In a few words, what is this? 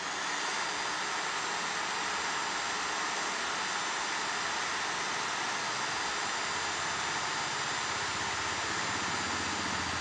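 electric drill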